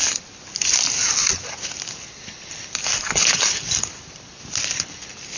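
Footsteps brushing and crunching through long grass and dry forest litter at an irregular walking pace, with a few sharp twig snaps.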